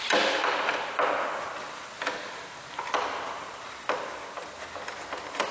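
Long Torx T20 screwdriver undoing the screws that hold a car's front grille: about seven sharp clicks and taps at irregular intervals, the loudest in the first second and a half.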